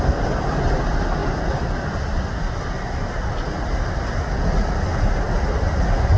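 Twin-engine widebody jet airliner on its takeoff roll, its engines at takeoff power making a steady low rumble that grows louder about six seconds in.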